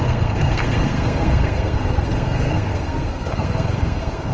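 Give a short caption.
Motorcycle engine running while the bike is ridden.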